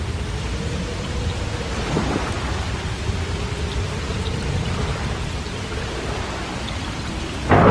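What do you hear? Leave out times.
Thunderstorm with steady rainfall.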